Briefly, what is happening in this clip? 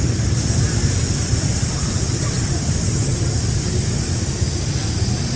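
Steady outdoor ambience: a constant high hiss over a low rumble.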